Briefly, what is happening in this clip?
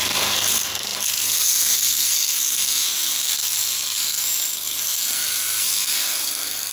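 A steel scribe scratching along the edge of a template onto a steel plate.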